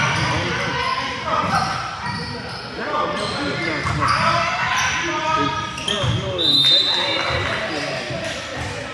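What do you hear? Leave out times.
Basketball game in a gym: the ball bouncing on the hardwood court and shouting voices echo in the hall.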